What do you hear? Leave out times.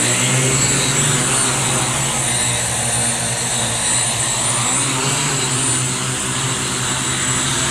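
Skywalker X8 quadplane's four electric quad motors with 15-inch props running at hover power after lifting off: a steady, many-toned propeller drone with a high motor whine above it, wavering slightly in pitch.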